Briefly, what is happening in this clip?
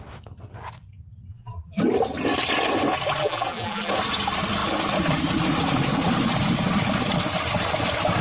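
1967 Gerber Mount Vernon toilet flushing properly, its siphon jet and trapway freshly cleared of mineral buildup. After a few faint clicks.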